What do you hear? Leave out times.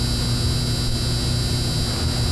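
Turntable running with a steady mains hum and low rumble.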